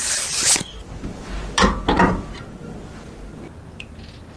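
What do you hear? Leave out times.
Abrasive paper rubbed quickly back and forth along a bent metal rod in a fast run of strokes.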